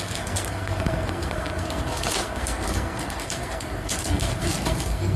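Scattered light clicks and taps of handling, a few each second, over a faint low hum.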